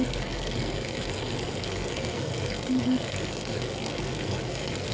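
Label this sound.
bike trainer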